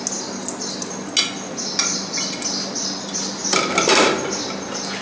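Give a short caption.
Dishes clinking and clattering as they are handled at a kitchen dish rack. The clinks come irregularly.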